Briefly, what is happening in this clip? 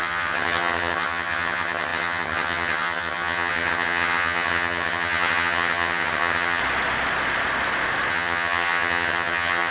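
Moped engine running steadily while riding, with a strong hiss of wind and road noise.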